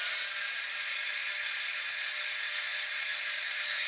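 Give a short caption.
Bench belt sander grinding a steel socket held against the belt: a loud, steady grinding hiss that changes in tone a few times as the work shifts.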